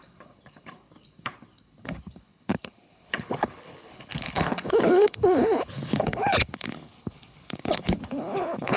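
Small clicks and taps of plastic toy figures and dollhouse furniture being handled, with one sharp knock near the end. About halfway through and again near the end, a voice makes wordless, wavering sounds.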